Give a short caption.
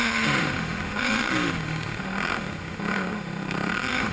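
Yamaha YFZ450 quad's single-cylinder four-stroke engine revving in repeated throttle bursts as it is ridden through snow, its pitch rising with each burst and dropping back to lower running between them. There are about a dozen bursts.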